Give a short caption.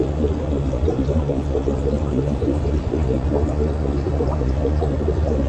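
Steady trickling and bubbling of aquarium water.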